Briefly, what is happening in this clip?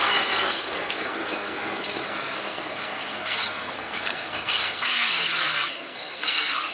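KiHa 20-series diesel railcar moving off close by, its diesel engine running steadily.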